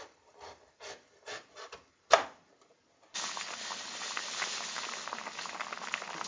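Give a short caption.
Kitchen knife cutting on a wooden cutting board, about ten irregular strokes with the last one sharpest.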